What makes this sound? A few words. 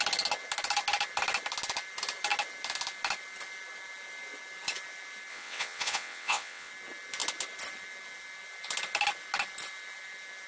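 wood handling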